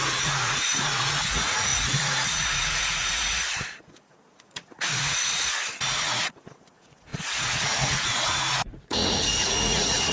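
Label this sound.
jigsaw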